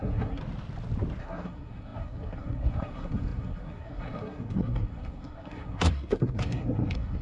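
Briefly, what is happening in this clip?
Wind buffeting the microphone aboard a small open fishing boat at sea, over the rush of the choppy water, with scattered knocks on the boat.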